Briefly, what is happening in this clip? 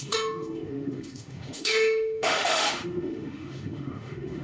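Metal cooking pots and utensils clanging and knocking against each other. There are about half a dozen separate strikes.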